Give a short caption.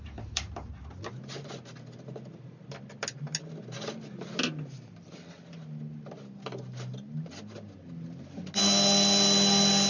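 Light knocks and clicks of wood being handled.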